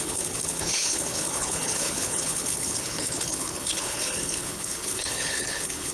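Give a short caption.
Small sponge soaked in ferric chloride scrubbing back and forth over a printed circuit board, a soft wet rubbing that is etching the exposed copper away.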